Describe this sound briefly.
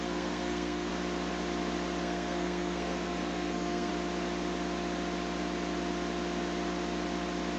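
Steady electrical hum of several held tones over a constant hiss.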